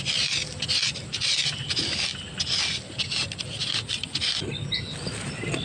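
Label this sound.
soil scraping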